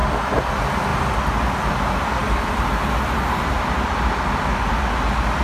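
Steady road and engine noise of a car driving through a road tunnel, heard from inside the car.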